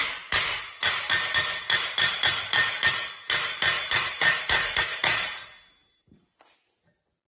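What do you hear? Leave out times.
Hammer striking a punch against the shaft of a mini bike torque converter to drive it out of the housing. A few separate blows come first.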